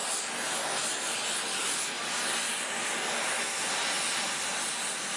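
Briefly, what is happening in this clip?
Gas brazing torch flame hissing steadily as it heats the part to red heat for bronze brazing.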